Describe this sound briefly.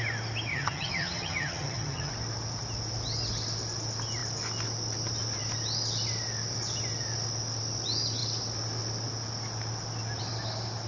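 Outdoor summer ambience: a steady high-pitched insect buzz with many short, falling bird chirps over a low, steady hum.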